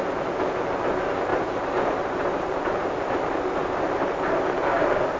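Steady hiss and rumble with no distinct events: the background noise of an old 16mm film soundtrack.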